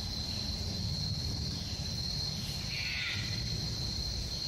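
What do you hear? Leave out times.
Steady, high-pitched drone of an insect chorus.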